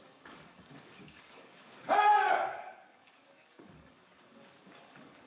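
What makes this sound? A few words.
kiai shout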